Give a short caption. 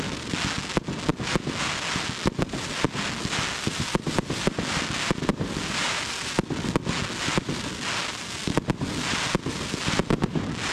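Fireworks display: a few bangs, a short lull.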